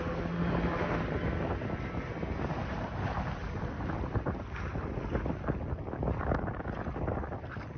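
Motorboats running fast on choppy sea: wind buffeting the microphone over the rush of water and spray, with outboard-motor noise underneath.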